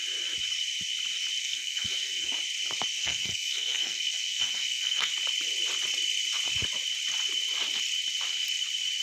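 Night insects keeping up a steady high-pitched trill, with scattered soft rustles and snaps of leaves and twigs as someone moves through undergrowth.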